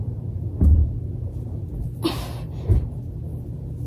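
Two dull thumps on a floor, one about a second in and a smaller one near three seconds, with a breath out between them, from a person doing double leg lifts while lying on the floor.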